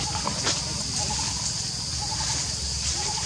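Forest ambience: a steady high insect hiss with short, faint chirps recurring every second or so and a couple of light clicks about half a second in.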